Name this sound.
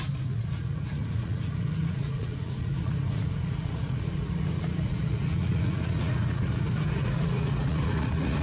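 motor vehicle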